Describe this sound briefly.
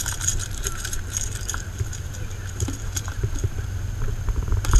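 Handling noise on a paddle board deck as a small striped bass on a lure is held and laid down: scattered knocks and clicks over a low steady rumble.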